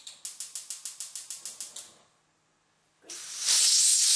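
A quick, even run of clicks, about nine a second, for two seconds. Then, after a short pause, a pressure cooker whistles: steam hisses loudly and steadily past the lifted weight. This first whistle is the sign that the cooker has come up to pressure.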